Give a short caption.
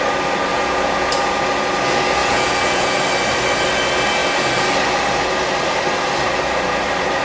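Radiotherapy linear accelerator running its pre-treatment imaging scan: a steady whirring hum with several steady tones and a few faint clicks.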